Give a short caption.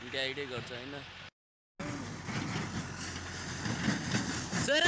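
Tractor engine running as a tractor with a trailer drives along a dirt track, with wind and handling noise on the microphone.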